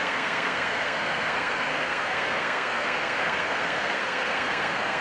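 Steady, even rushing noise on the flight deck of a Boeing 777-200LR in the climb: air rushing past the nose and windscreen.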